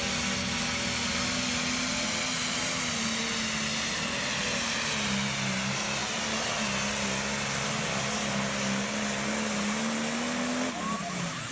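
Turbocharged diesel engine of a John Deere light pro stock pulling tractor running flat out under load on the sled, a steady high engine note with a turbo whine over it. About ten and a half seconds in it lets off: the sound drops and the pitch falls away.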